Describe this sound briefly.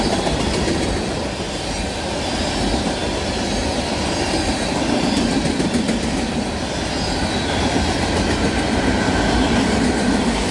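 Freight train of tank cars, boxcars and autorack cars rolling steadily past about ten feet away.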